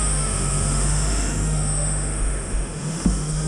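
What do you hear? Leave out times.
Toyota off-road 4x4's engine running at low revs as it crawls through mud.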